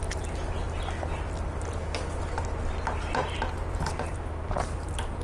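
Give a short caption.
A person chewing and eating a rice meal close to the microphone: frequent small wet clicks and smacks of the mouth, over a steady low hum.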